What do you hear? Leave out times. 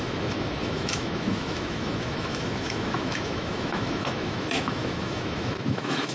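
Scattered clicks and clinks of small metal brake caliper parts being handled.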